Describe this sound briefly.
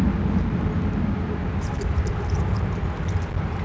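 A steady low outdoor rumble.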